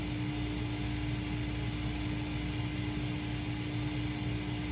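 Shoe repair finishing machine running steadily with a constant hum while a cowboy boot heel is held against one of its spinning wheels.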